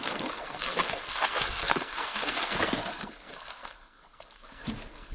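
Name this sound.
dog wading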